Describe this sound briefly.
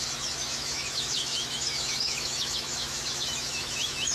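Many white-eyes (Zosterops) chirping and twittering together in a dense, continuous stream of rapid high notes, with a steady low hum underneath.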